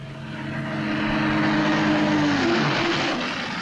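A diesel bus engine running as the bus drives up to a stop, getting louder as it approaches. The engine note drops and settles about three seconds in as the bus slows and halts.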